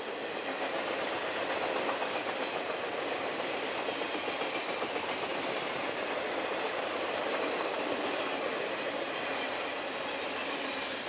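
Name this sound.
freight train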